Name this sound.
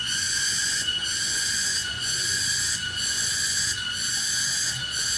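insect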